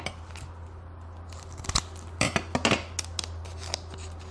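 Gold foil baseball card pack crinkling as it is picked up and handled for opening, with a cluster of sharp crackles about one and a half to two and a half seconds in, over a steady low hum.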